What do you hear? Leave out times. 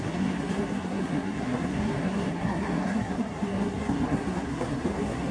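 Container wagons of a long freight train passing through a station without stopping: a loud, steady, unbroken noise of steel wheels rolling on the rails.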